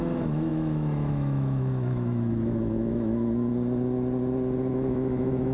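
Honda CBR600RR's inline-four engine with a slip-on exhaust, running as the motorcycle rides along, over a steady hiss. The engine note drops about half a second in, then climbs slowly.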